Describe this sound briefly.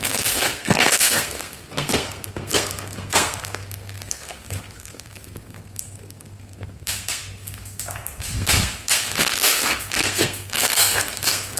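Hands squeezing, stretching and pressing a thick blue slime packed with small beads, giving crackling, squishing sounds. These come in three long stretches of dense little pops, with short pauses between.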